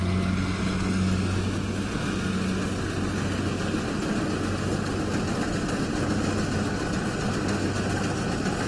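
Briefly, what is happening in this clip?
Kubota rice combine harvester's diesel engine running steadily under load with a low hum while it cuts the crop.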